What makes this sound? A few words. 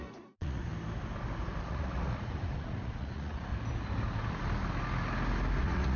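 train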